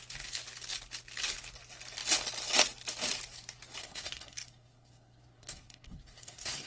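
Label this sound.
card pack wrapper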